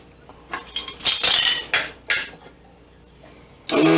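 Several sharp metallic clinks and knocks as the mini lathe and its tools are handled. Then, near the end, the Sanjiang mini lathe's small motor switches on and runs with a loud, steady whine.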